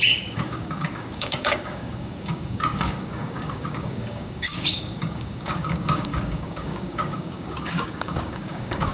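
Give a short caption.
Female Gloster canary giving occasional short, single chirps, spread out and irregular, amid scattered light taps and rustles.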